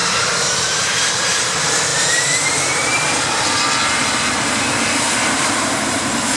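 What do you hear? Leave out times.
Airliner jet engines running as an Airbus A319 moves along the runway. After a sudden cut, the louder jet engines of an Airbus A321 at takeoff power on its takeoff roll.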